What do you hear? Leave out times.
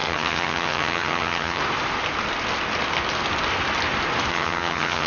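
Steady rain falling on a rooftop.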